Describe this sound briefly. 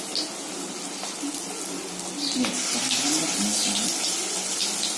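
Hot oil in a kadai sizzling and bubbling steadily as batter-coated chicken pieces are deep-fried, with a few faint clicks as more pieces are dropped in.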